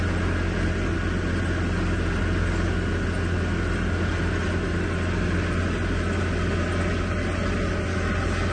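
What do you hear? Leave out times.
Diesel engine of a tracked tractor running steadily under load as it pulls a tillage implement through the soil, heard close up from the tractor, with a deep, constant drone.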